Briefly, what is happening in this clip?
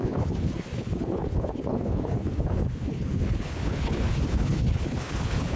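Rough sea surging and foaming in a deep hole in coastal rock, with surf breaking along the shore, heavily mixed with wind buffeting the microphone.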